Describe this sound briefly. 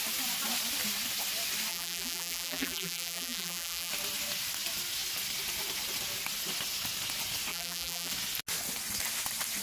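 Fish fillets sizzling in hot oil in an aluminium wok, a steady frying hiss, with metal tongs touching the pan as the pieces are turned.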